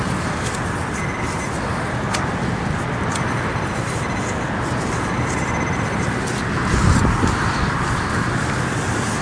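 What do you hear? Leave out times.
Soil being scraped and dug out of a small hole with a shovel and gloved hands, over steady wind noise on the microphone.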